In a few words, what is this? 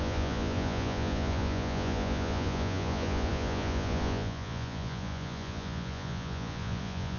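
waterfall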